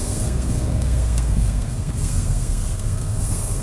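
Car's engine and road noise heard from inside the cabin while driving: a steady low rumble that swells a little about a second in.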